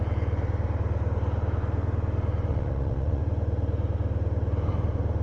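Motorcycle engine idling steadily with an even, fast low throb.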